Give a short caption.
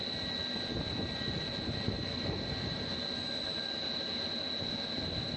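Pet-chew extrusion line running.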